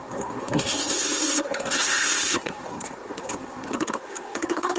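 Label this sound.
electric ratchet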